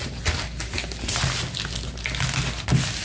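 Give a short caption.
Pink padded poly mailer crinkling and rustling as it is handled and items are packed into it, with scattered small clicks and taps.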